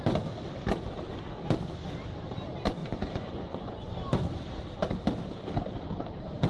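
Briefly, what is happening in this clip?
Aerial fireworks display.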